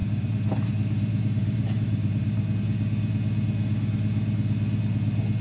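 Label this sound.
tractor engine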